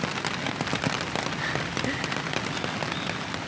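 Rain falling on a tent's fabric, heard from inside the tent: a dense, irregular spatter of drop hits over a steady hiss.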